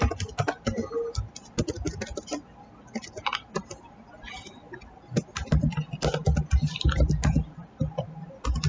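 Computer keyboard keys clicking as an email address and password are typed, in irregular runs of quick keystrokes with short pauses between them, the runs closer together in the second half.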